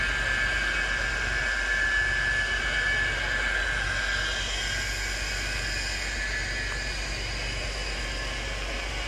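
A fire tanker's engine runs with a steady drone. A thin high whine in it fades out about halfway through.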